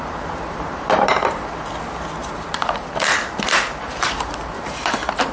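Food containers being handled on a kitchen counter: a series of short clacks and knocks in small clusters as lids go onto stainless thermal food jars and lidded plastic lunch boxes are set down and stacked.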